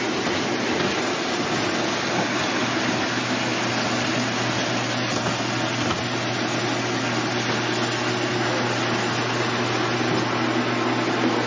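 A steady machine hum and hiss, unchanging throughout.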